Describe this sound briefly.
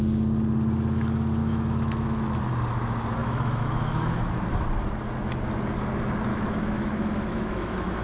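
Wind rushing over the camera microphone.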